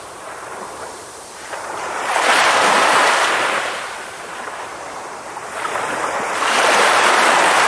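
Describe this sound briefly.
Ocean surf: waves breaking and washing up the shore.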